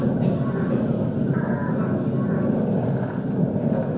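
A steady low rumble with faint voices mixed in, from a video's soundtrack played over room loudspeakers.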